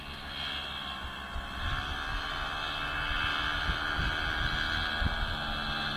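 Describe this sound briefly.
Paramotor engine and propeller droning in flight.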